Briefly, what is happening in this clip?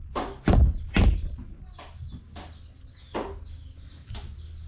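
A large knife chopping through a fish on a plastic cutting board.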